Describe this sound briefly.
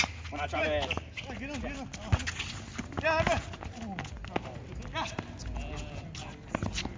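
Pickup soccer on a hard court: players' shouts and chatter over short knocks of a ball being kicked and shoes scuffing on the surface.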